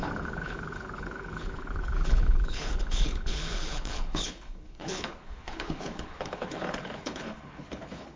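Mechanical noise: a steady hum with a high tone, a loud low rumble from about two to four and a half seconds in, then a run of irregular clacks and knocks.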